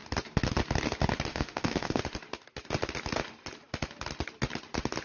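Firecrackers going off in a rapid, irregular run of sharp bangs, many a second.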